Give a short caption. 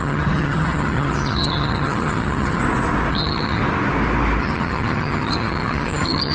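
Small birds chirping in short scattered bursts over a steady outdoor hiss.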